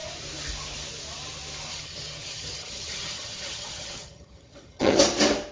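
Kitchen tap running into a sink with a steady hiss and a low hum, shut off about four seconds in. It is followed by a brief loud noise, like dishes being handled.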